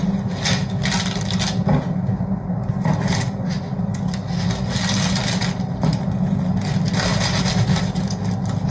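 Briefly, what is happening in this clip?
A knife sawing through the crisp, flaky baked puff-pastry crust of a beef Wellington: crackling and scraping, with a few sharper cracks of the crust.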